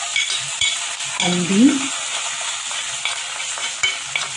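Hot oil sizzling in a frying pan during tempering (tadka), with the mustard seeds and curry leaves in it spluttering in scattered sharp pops over a steady hiss.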